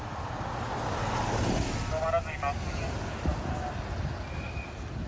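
A diesel city bus drives past close by, its engine and tyre noise swelling to a peak about one to two seconds in, then easing as it moves away.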